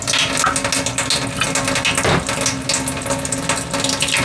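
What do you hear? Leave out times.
Tap water running through a PUR faucet-mount filter and splashing steadily into a stainless steel sink, with the filter switched to filter mode.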